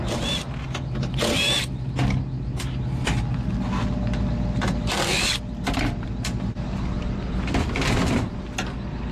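Milwaukee 12-volt cordless impact driver backing out the access-panel screws of a rooftop air-conditioning unit in several short whirring bursts, over a steady low machinery hum.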